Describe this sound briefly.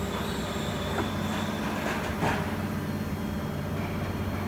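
Plastic injection moulding machine running with a 24-cavity preform mould: a steady mechanical hum.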